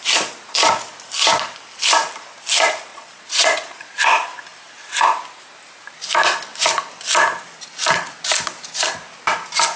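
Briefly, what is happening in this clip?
Kitchen knife chopping vegetables on a cutting board: a fast, dense run of strokes.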